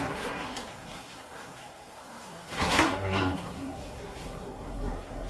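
Old elevator's car doors sliding shut about two and a half seconds in, after a car button is pressed, followed by a steady low hum as the geared traction machine starts the car moving.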